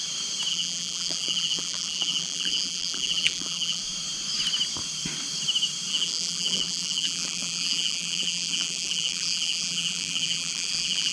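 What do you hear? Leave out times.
Night insects trilling steadily at several high pitches, one trill pulsing rapidly. A few brief rustles or crackles break in.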